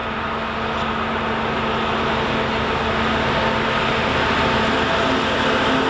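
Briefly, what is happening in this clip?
A 2TE25KM twin-section diesel locomotive hauling a freight train approaches and draws level. The steady drone of its diesel engines grows louder throughout as it nears.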